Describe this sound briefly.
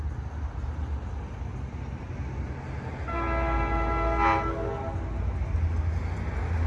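NJ Transit commuter train's multi-tone horn sounding on approach.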